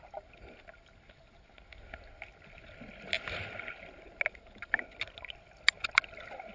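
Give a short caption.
Underwater sound picked up through a GoPro's waterproof housing: a muffled wash of water with many sharp clicks and knocks.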